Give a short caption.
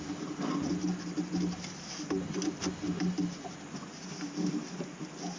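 Marker squeaking and scratching on a drain pipe in short strokes as a cut line is marked, with a few light clicks from handling the pipe.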